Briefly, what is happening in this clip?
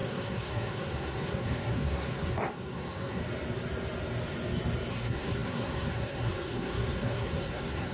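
Steady hiss of background recording noise.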